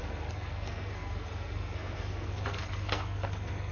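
Battery-powered 12 V oil extractor pump motor running with a steady low hum, ready to suck the engine oil out through the dipstick tube. A few light clicks and knocks from handling the hose come about two and a half seconds in and near the end.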